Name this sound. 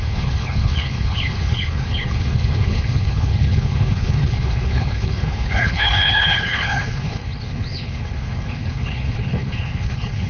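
rooster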